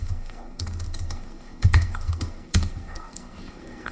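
Typing on a computer keyboard: a run of keystrokes, with two louder key strikes about two seconds in and just before three seconds in.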